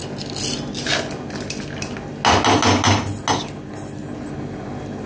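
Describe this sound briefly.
Steel tumbler knocked against an aluminium pressure cooker to empty it of wheat.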